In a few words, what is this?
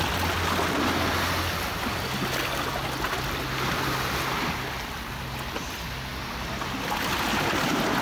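sea waves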